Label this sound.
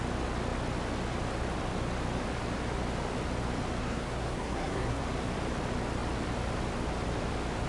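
tape static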